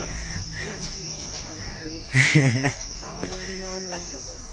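Steady high-pitched chorus of insects. A brief louder voice sounds about halfway through, with fainter voices around it.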